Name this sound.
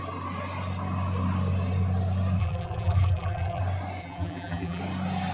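drilling rig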